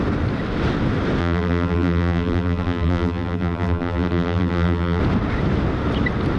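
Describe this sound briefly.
Wind rushing over the microphone of a camera riding on a motorcycle, with the motorcycle's engine running steadily underneath, on a rough gravel track. Occasional small ticks sound through the noise.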